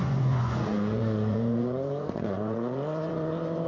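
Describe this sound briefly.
Rally car engines driven hard, revving up and dropping back again and again through gear changes and braking, with tyre squeal and skidding on the wet tarmac at times.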